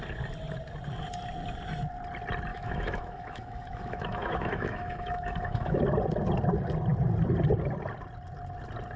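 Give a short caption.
Underwater sound through a camera housing while a diver swims.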